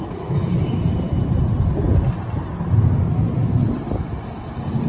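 GVB Siemens Combino tram rolling slowly past at close range, a steady low-pitched sound from its wheels and running gear on the rails.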